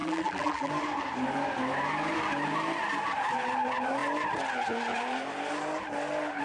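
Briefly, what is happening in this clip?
A car doing donuts: its engine revving hard, the pitch rising and falling over and over as the driver works the throttle, over the continuous squeal and screech of spinning tires on asphalt.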